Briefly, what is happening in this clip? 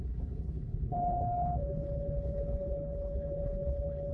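Two-tone sequential paging tones over a scanner radio.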